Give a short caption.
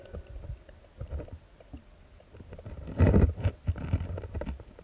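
River water moving around a submerged camera, heard muffled through it.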